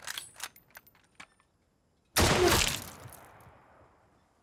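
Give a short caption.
Gunfire: a few single shots with ringing tails.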